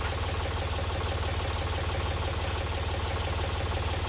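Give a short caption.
Heavy engine idling steadily, with a strong low hum, likely the crane truck holding the wheelset. A few sharp clicks stand out now and then.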